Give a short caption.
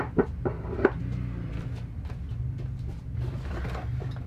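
Household items and cabinet doors being handled while kitchen things are put away.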